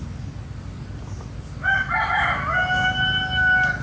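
A rooster crowing once, starting about two seconds in: a few rough, broken notes, then one long held note that stops just before the end.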